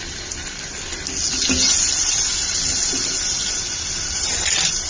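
Sliced onions sizzling in hot oil in a steel pot: a soft hiss that builds about a second in, with a brief sharper crackle near the end.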